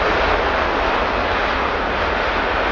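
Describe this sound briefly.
Jet engines of an arriving Boeing 787-9 Dreamliner.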